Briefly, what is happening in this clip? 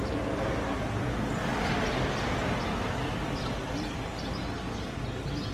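City traffic: the engines of a queue of cars idling and creeping alongside, a steady low hum under road noise.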